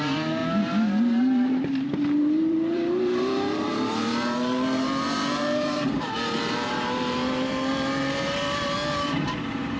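Lamborghini Aventador's naturally aspirated V12 engine accelerating hard, its pitch climbing steadily through a gear. It drops at an upshift about six seconds in, climbs again and shifts once more near the end.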